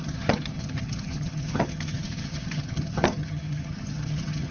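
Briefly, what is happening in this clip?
Sausage slices sizzling in a skillet, with a few sharp taps as a wooden stick turns them.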